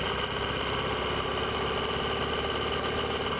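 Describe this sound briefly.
AJS 650 CSR's 650 cc parallel-twin engine running while the motorcycle is ridden along, its pitch rising and falling gently with engine speed.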